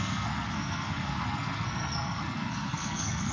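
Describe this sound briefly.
CSR SDA4 diesel-electric locomotive running light at low speed, its diesel engine droning steadily.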